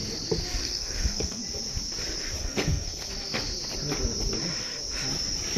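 Steady high-pitched drone of insects, with a few faint knocks and shuffles underneath.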